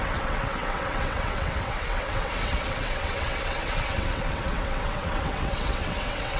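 Steady wind rushing over the microphone of a road bike riding at race speed, mixed with the hum of tyres on the road.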